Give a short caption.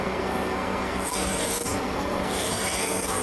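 Industrial single-needle sewing machine stitching fabric in short runs, a rasping hiss that comes in three bursts.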